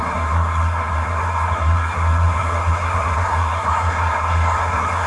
metal railing in Tampere Finland 2